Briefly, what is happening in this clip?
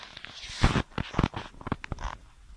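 Irregular clicks, light knocks and scratchy rustling.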